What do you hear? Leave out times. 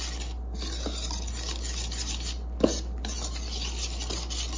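Wire balloon whisk beating an egg and cornstarch batter by hand in a bowl: a steady scraping and swishing of the wires against the bowl and through the batter.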